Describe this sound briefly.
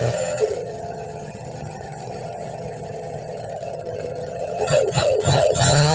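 Vintage Husqvarna two-stroke chainsaw running.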